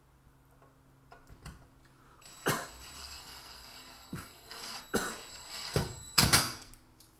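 DeWalt cordless drill/driver running briefly at low speed, a thin high whine lasting about two seconds, as it drives a screw at a recessed TV wall box. Several sharp knocks and clunks follow, the loudest about six and a half seconds in.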